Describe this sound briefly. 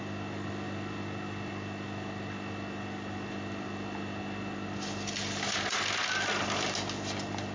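Steady low indoor room hum with a few faint steady tones.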